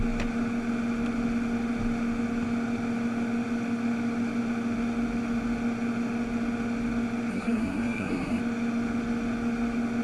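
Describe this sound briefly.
Room tone: a steady electrical hum over a soft hiss.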